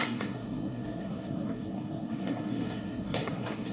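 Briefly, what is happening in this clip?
Crinkling and crackling of food being handled: a plastic instant-noodle packet and cooked crab-leg shells.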